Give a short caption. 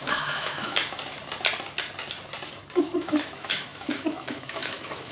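A utensil stirring and beating in a stainless steel mixing bowl, making rapid, irregular metallic clinks and scrapes against the bowl.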